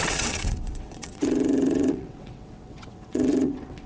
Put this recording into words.
geldzählmaschine, direktmikrophonierung, Vorgang 01, soundmap nrw - sound in public spaces - in & outdoor nearfield recordings